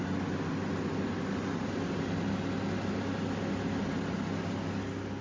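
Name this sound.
diesel engine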